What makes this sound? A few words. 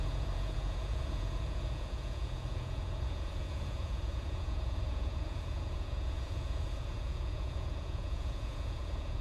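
aircraft engine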